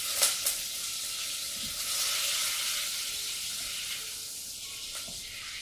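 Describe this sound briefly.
Butter sizzling as it melts in a stainless steel pot, stirred with a wooden spoon.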